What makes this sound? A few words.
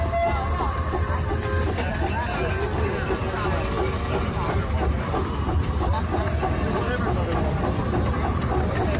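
steam locomotive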